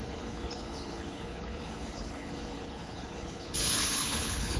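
NYC subway train standing at the platform with its doors closed, equipment humming over a low rumble. Near the end a sudden hiss of air starts, the brakes releasing as the train gets ready to pull out.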